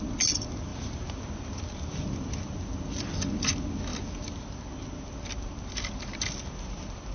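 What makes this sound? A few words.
hand tools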